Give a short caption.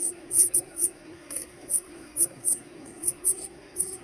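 Northern cardinal nestlings begging while a parent feeds them.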